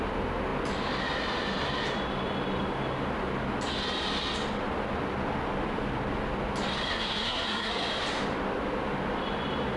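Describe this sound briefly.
Small DC gear motors of a hobby robot car whirring as it drives and turns on a hard floor.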